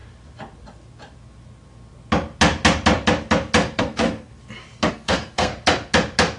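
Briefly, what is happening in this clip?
Hammer tapping a screwdriver to drive a door hinge pin up out of its hinge.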